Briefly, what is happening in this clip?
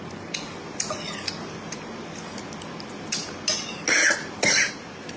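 A woman eating from a bowl with a metal spoon: scattered light clicks of spoon on bowl.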